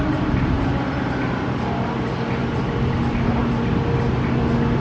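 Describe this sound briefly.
Steady rumble of a Boeing 777-300's twin jet engines on final approach, with a few faint steady tones drifting slightly in pitch.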